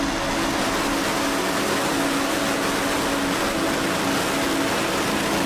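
Falcon 9 rocket's nine first-stage Merlin engines at liftoff: a loud, steady, dense rushing noise with no breaks.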